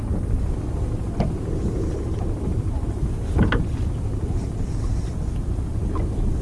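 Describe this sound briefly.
Boat engine running steadily, with a few short, sharp clicks over it.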